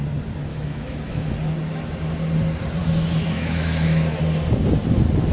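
City street traffic: a steady low engine drone that stops a little before the end, and a vehicle passing close by about three and a half seconds in, followed by louder traffic rumble.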